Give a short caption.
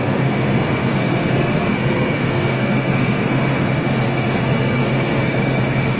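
Steady cabin noise inside an American Airlines MD-80 (Super 80) jetliner on its descent: the rush of airflow and the rear-mounted Pratt & Whitney JT8D turbofans, with a low hum and a steady high whine.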